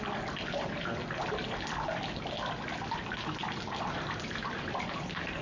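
Water splashing and trickling steadily, with many small irregular splashes.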